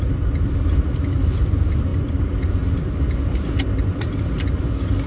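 Car driving slowly, heard from inside the cabin: a steady low rumble of engine and tyres as it pulls in to park, with a few light ticks about three and a half seconds in.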